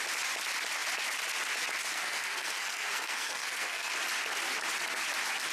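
Audience applauding, a steady, sustained clapping.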